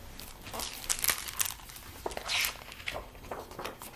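A hardcover picture book being handled and opened, its cover and pages rustling and crinkling in short, irregular bursts.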